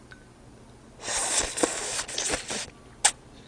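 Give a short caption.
Close-miked slurping of udon noodles: four noisy slurps.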